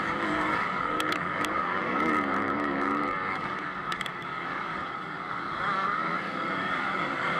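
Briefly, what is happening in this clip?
Honda CRF 250 motocross bike's single-cylinder four-stroke engine under race throttle, its pitch rising and falling again and again as the rider works the throttle and gears, with a few sharp clicks.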